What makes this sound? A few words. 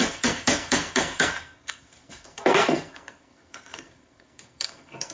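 hammer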